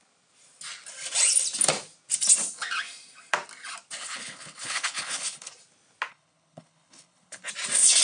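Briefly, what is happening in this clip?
Unboxing handling noise: a polystyrene packaging insert scraping and rubbing, and small items such as AA batteries and a toy crate set down on a tabletop with light knocks and clatter. The scrapes and knocks come irregularly.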